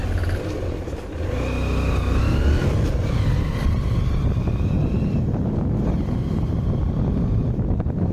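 Motorcycle engine running under way, with a dense low rumble of wind on the microphone. The engine note climbs twice as the bike accelerates.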